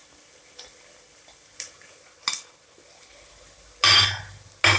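Light taps and scrapes of a silicone spatula against a small bowl as ginger-garlic and green chilli paste is scraped into a nonstick pot of frying onions. About four seconds in come two short, loud clattering scrapes of a utensil against the pot.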